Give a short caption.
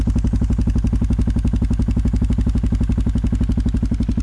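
Yamaha XT 600's single-cylinder four-stroke engine through a GPR Furore aftermarket silencer, started from cold.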